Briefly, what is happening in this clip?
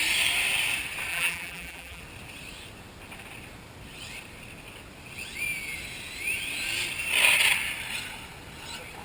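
Radio-controlled model car driving on tarmac, its motor whining up and down in pitch as it speeds up and slows. The sound swells and fades several times as the car comes close and moves away.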